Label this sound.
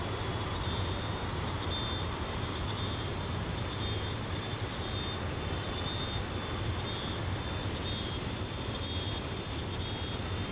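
insects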